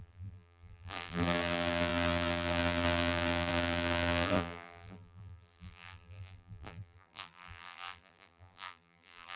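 Kärcher K7 pressure washer running and spraying for about three seconds: a steady hiss over a motor hum that starts and stops abruptly. Light knocks and clicks from handling come before and after.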